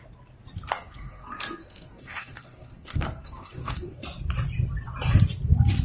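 A small bird's high, thin chirps, repeated about once a second, sometimes as quick double or triple notes, with footsteps through grass and weeds underneath.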